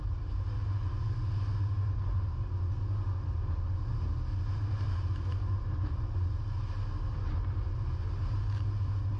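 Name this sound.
engine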